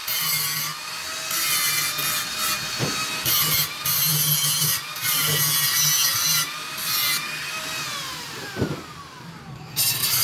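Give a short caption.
Handheld angle grinder grinding stainless steel tube in short stop-start passes.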